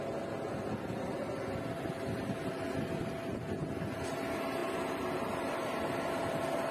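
Putzmeister concrete pump truck running: a steady machine drone with a steady whine that grows stronger about halfway through.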